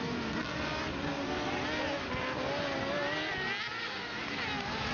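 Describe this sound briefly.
Several kartcross buggies racing on a dirt track, their high-revving motorcycle engines overlapping and rising and falling in pitch as they accelerate and lift off.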